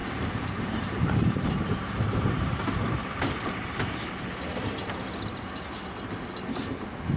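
Narrow-gauge electric tram running along the track: a steady rumble and rattle, with scattered sharp clicks from the wheels on the rails.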